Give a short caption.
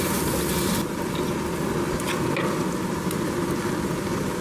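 Chicken thighs sizzling in hot oil in a steel paella pan on a gas grill, a steady crackling hiss. A wooden spoon knocks and scrapes against the pan now and then.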